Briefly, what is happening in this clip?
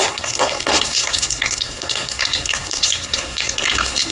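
Whole spices (cloves, cardamom, cinnamon and black peppercorns) frying in hot oil in a kadai.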